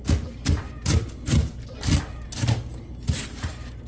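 Large kitchen knife chopping crunchy, crisp-cooked bacon on a plastic cutting board: about eight uneven knife strikes, roughly two a second.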